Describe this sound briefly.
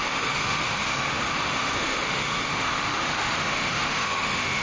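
M1 Abrams tank's gas-turbine engine running with a steady high whine over a broad rush of noise as the tank moves through mud.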